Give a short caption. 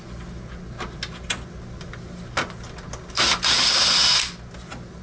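Ryobi cordless drill/driver running briefly in reverse to back screws out of a dehumidifier's plastic housing.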